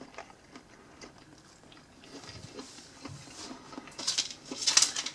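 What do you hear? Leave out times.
Light handling noises: small clicks and taps.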